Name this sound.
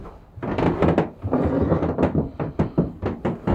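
drawer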